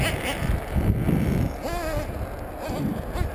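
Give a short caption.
Nitro engine (LRP ZR.30) of a Team Associated RC8 1/8-scale buggy, geared with an 18-tooth clutch bell.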